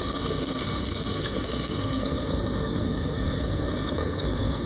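Battered carrot and pumpkin slices deep-frying in oil at about 160°C: a steady bubbling hiss with small crackles.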